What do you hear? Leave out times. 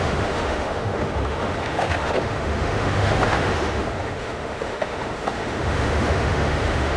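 Open sea heard from right at the water surface.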